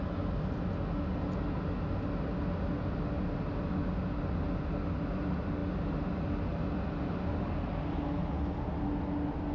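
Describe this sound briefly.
Paint spray booth's ventilation fans running: a steady hum with a held low tone and even air noise.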